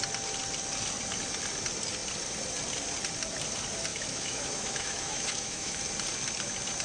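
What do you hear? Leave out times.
Many LEGO Great Ball Contraption modules running at once: a dense, steady clatter of plastic Technic gears and lifting mechanisms with small plastic balls rattling through them, over a steady high whine.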